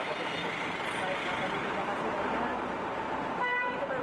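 Busy market ambience: a steady wash of indistinct voices and traffic noise, with one short horn toot near the end.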